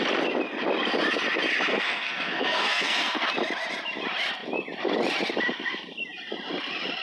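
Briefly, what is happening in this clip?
Traxxas Slash radio-controlled short-course trucks running on a dirt track.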